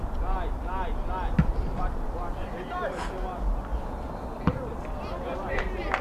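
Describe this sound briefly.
Distant shouting voices of players and onlookers across an outdoor soccer field, over a steady low rumble.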